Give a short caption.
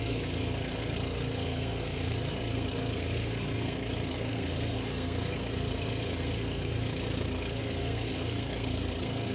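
Boat engine running steadily, heard from on board, with an even throbbing pulse.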